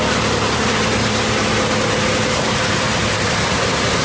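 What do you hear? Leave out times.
Rotex Master YMPJ 218 wood chipper (110 kW main drive) running and chipping wood, a loud steady machine hum under a dense rushing, crunching noise.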